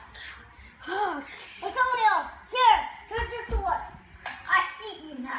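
A child's voice making wordless play noises in short, high, rising-and-falling calls, with a couple of low thumps about three and a half seconds in.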